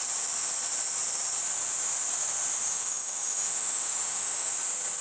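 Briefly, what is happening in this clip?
Summer cicadas buzzing in a steady, high-pitched chorus that swells in a few places.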